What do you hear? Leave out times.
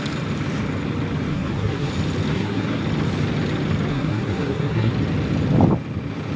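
Small farm tractor's engine running steadily under load while pulling a mouldboard plow through the soil.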